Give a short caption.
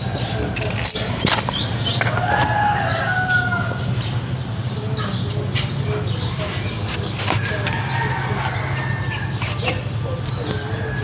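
Rooster crowing.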